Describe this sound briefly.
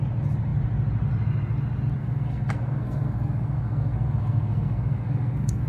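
Fishing boat's engine running at idle, a steady low hum, with a few sharp clicks from tackle on deck.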